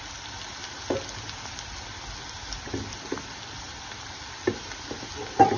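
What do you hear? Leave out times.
Onions and ground toor dal frying in oil in a nonstick pan, a faint steady sizzle.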